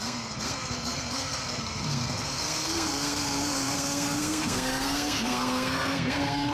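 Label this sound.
quad bike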